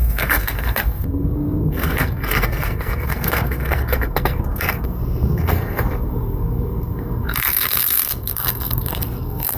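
Crisp fried spinach crackers rustling and crackling against one another and the paper lining of a tray as they are tipped in from a strainer and moved by hand, in scattered small crackles with a louder rush of crackling about seven and a half seconds in.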